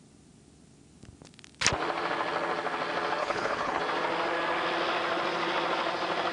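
A few sharp clicks where the videotape cuts. Then, about one and a half seconds in, a helicopter comes in and runs on as a steady drone with a low hum.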